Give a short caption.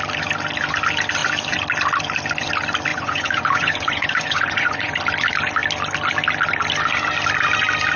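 Aquarium water trickling and splashing steadily, as from a filter or fountain outflow, over a steady low electrical hum.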